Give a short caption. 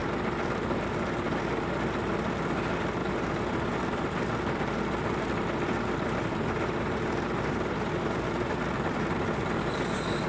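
A quiet stretch with faint high tones.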